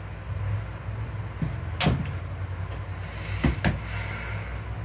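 A desk chair being pulled up and sat in: a sharp knock about two seconds in, then two more knocks with some rustling a second and a half later, over a low steady hum.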